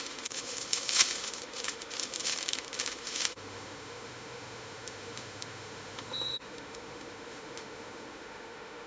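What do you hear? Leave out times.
An egg frying in hot oil in a small non-stick pan on a gas hob.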